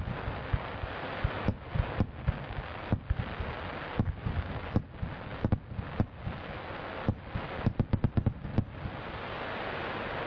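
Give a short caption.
Raccoon Fireworks 42-shot, 1.2-inch consumer cake firing in quick succession.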